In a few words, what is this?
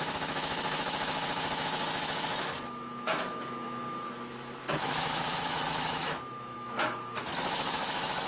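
sewing machine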